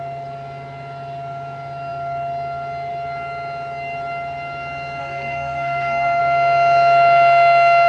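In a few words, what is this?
warning siren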